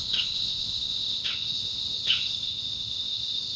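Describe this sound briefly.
A steady high insect drone.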